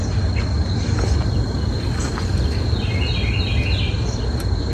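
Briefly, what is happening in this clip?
Outdoor garden ambience: a steady, high insect drone.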